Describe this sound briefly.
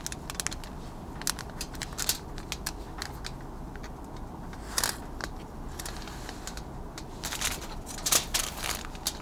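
Aluminium foil crinkling under hands, a marker pen and a wooden ruler as lines are drawn on it: many short, irregular crinkles and clicks.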